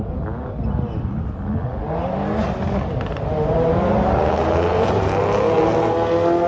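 2022 Subaru WRX and another car launching off the drag-strip start line side by side and accelerating hard, engine pitch climbing steadily and getting louder from about three seconds in. The WRX launches without launch control.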